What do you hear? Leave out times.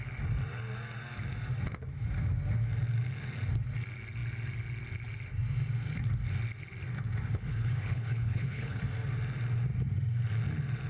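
Demolition derby car's engine running loud through short open upright exhaust pipes right beside the microphone, a steady low exhaust note with the revs wavering up and down.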